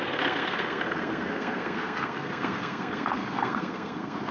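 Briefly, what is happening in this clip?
An MPV drives past on a wet, slushy road.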